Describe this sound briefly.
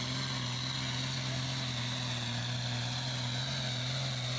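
Diesel tractor engine held at full throttle under heavy load as it drags a tractor-pulling sled.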